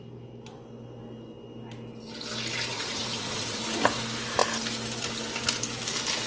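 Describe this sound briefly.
Hot cooking oil sizzling as marinated chicken pieces go into the frying pan.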